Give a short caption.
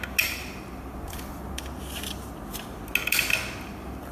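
Metal parts of an IKEA Marius stool being handled during assembly: its tubular steel legs, bolts and a small flat metal spanner give irregular sharp clicks and metallic clinks against the plastic seat.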